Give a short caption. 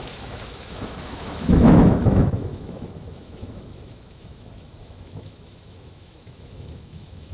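Heavy thunderstorm rain hissing steadily, broken by two loud claps of thunder from nearby cloud-to-ground lightning.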